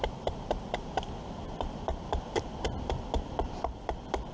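Rapid, light chopping strokes on wood, about four a second, with a short pause a little over a second in.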